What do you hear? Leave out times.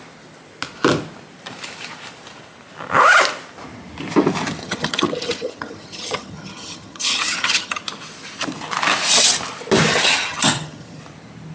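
Zipper of a fabric pencil case being pulled, amid small clicks and taps of pens and the rustle of a spiral-bound notebook being handled and opened on a desk.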